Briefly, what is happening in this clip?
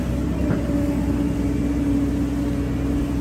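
Hyundai hydraulic excavator working: its diesel engine runs steadily under load with a hydraulic whine that swells and fades, and scattered knocks and clanks from the machine at work.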